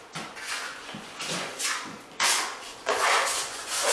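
Drywall taping knife scraping joint compound into the beveled seam of a drywall joint: a series of short scraping strokes, about two a second, the loudest about three seconds in.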